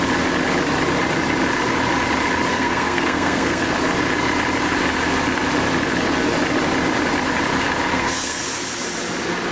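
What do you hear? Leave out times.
Clausing 5902 variable-speed lathe running: a steady motor and drive hum with several held tones.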